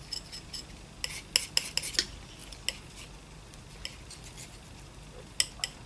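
Metal palette knife mixing a little white into phthalo blue paint, its blade making light clicks and taps against the palette in quick clusters. The clicks are thickest about one to two seconds in and again near the end.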